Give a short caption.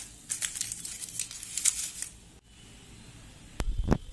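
Foil wrapper of a chocolate bar crinkling and tearing as it is peeled open by hand.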